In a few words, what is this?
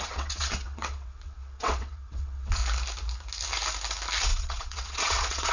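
card pack wrapper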